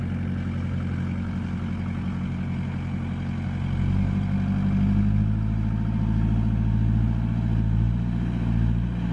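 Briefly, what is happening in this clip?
Compact tractor's engine running while it works a front loader.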